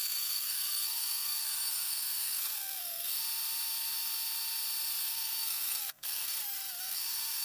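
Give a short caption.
Cordless drill spinning a cloth buffing wheel against a rusty pocket-knife blade: a steady motor whine whose pitch dips briefly several times, broken by a few sudden short gaps.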